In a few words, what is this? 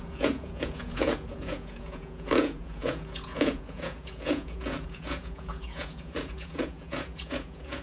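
ice chewing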